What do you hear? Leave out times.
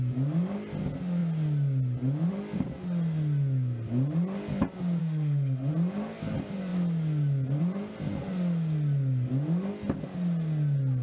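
SEAT Leon Cupra R's engine being revved over and over with the car standing still.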